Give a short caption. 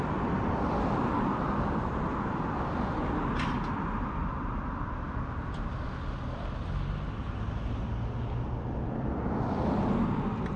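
Steady low diesel rumble of the idling Peterbilt car carrier, with road traffic swelling past now and then and a few short, sharp metallic clicks.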